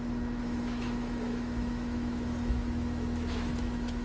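Steady machine hum with a constant mid-pitched tone over a low rumble, and a single soft thump about two-thirds of the way through.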